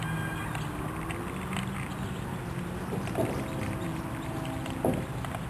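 A low motor hum that shifts up and down in pitch in small steps, with a couple of short knocks in the second half.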